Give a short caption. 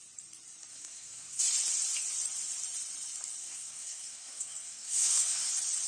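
Flour-coated potato wedges deep-frying in hot oil in a kadhai: a steady, loud sizzle.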